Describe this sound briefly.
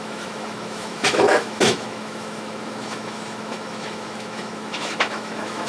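A few sharp knocks and clicks over a faint steady hum.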